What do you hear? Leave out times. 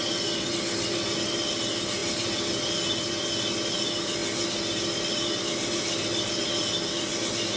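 Sunnen horizontal honing machine running, its stones grinding the cast iron cylinder bore of a 1942 Harley-Davidson XA flathead with a loud, steady rasp while the cylinder is stroked over the mandrel to take the taper out of the bore.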